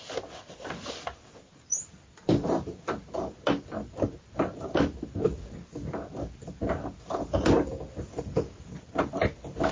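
Irregular clicks, taps and knocks from work at a sewing machine as a fabric bowl cover is handled under the needle, with the sharpest click about four and a half seconds in.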